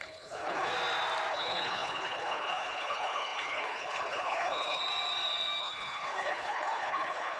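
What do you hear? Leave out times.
Volleyball play in a gymnasium, echoing in the large hall.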